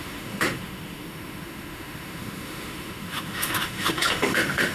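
Small metal clicks and light clatter from the transponder's metal circuit-board assembly being handled in the fingers: one click about half a second in, then a quick run of clicks and rattles near the end.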